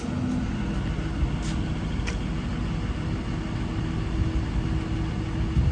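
Doosan DX170W-5 wheeled excavator's diesel engine idling steadily, with a few faint clicks over it.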